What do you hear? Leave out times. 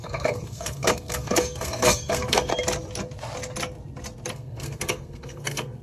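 Hydraulic floor jack being worked under a car.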